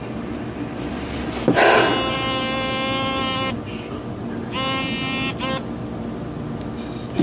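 A sharp click, then a mobile phone buzzing: one steady buzz of about two seconds, and after a second's pause a shorter buzz of under a second with a brief one after it.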